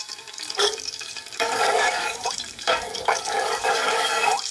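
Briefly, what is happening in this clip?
Cumin seeds sizzling and crackling in hot oil in a non-stick pot, stirred with a steel ladle.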